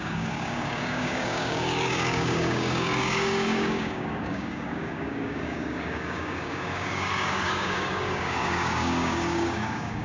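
Dirt-track stock cars running at speed on the oval, engines at high revs. They pass in two louder swells, one about one to three seconds in and another around seven to nine seconds in.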